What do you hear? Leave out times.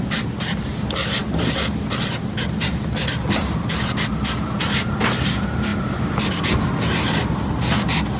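Felt tip of a Sharpie marker rubbing across sketchbook paper in quick, irregular strokes as large block letters are written.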